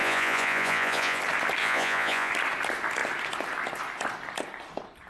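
Audience applauding, loudest at first and gradually dying away, with a few last scattered claps near the end.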